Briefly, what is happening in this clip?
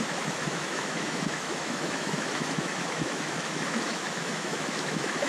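Small mountain stream running over rocks, a steady, even rush of water.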